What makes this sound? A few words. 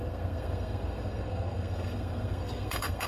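pot lid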